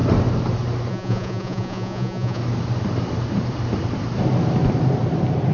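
Steady low hum and rushing noise of machinery in a copper concentrate filtration plant. A faint higher steady tone joins about two-thirds of the way through.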